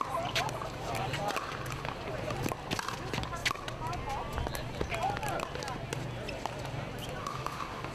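Sharp, irregularly spaced pops of pickleball paddles hitting a hard plastic ball, during a singles rally, with more hits from neighbouring courts, over background chatter.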